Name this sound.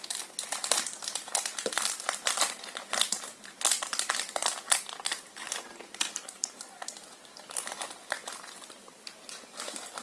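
rustling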